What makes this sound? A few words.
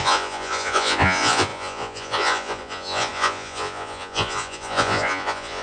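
cardboard box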